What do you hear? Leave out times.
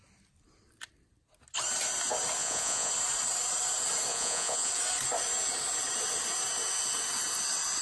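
Cordless drill running steadily under load, driving a homemade log turner that rolls a heavy log on a sawmill bed.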